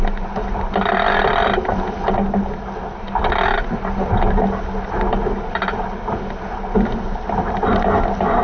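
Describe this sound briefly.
Water rushing and splashing along the hull of a 49er skiff sailing fast, with frequent irregular knocks and rattles from the boat's fittings and rigging.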